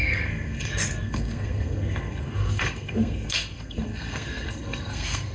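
Close-miked eating sounds of rice and pork curry eaten by hand: chewing and wet mouth noises with a few sharp smacks, the loudest nearly three and a half seconds in.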